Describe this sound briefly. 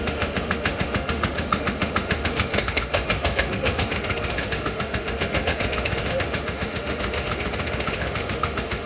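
Small single-cylinder diesel engine on a concrete mixer running steadily, with a fast, even knocking beat.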